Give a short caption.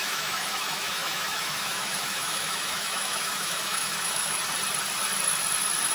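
Kobalt cordless drill running steadily with a high squeal as its bit cuts into an iron pulley.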